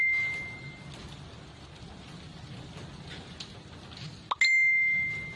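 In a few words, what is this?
bell chime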